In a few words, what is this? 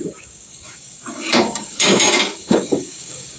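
kennel gate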